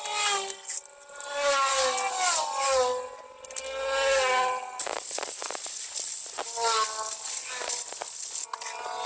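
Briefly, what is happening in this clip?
A man's voice, talking unclearly, over small clicks and clatter of fuel-pump parts being handled in a metal tray.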